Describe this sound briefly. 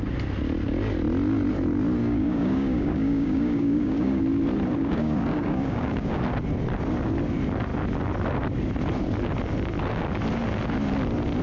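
Motocross bike engines running on the track, their pitch wavering up and down as the throttle is opened and closed.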